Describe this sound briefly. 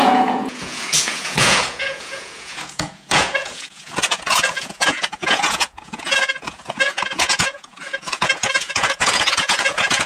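KA-BAR tanto knife stabbing into steel food cans.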